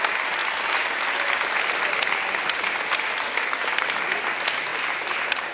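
Audience applauding, many individual claps merging into a steady patter that starts to die away right at the end.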